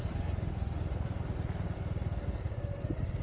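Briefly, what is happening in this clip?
Motorcycle engine running steadily while the bike is ridden, with a strong low engine note and an even rush of wind and road noise over it.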